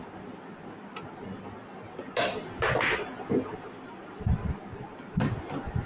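A few brief clicks and rustles over a faint steady background hiss, the loudest cluster about two seconds in and another about five seconds in.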